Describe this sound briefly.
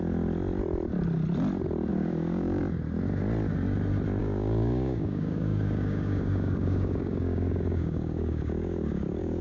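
KTM 250 dirt bike engine running hard as the bike is ridden, its pitch repeatedly rising and falling as the throttle is opened and closed.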